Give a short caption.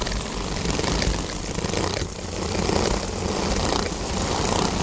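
Solo bass clarinet in a contemporary piece.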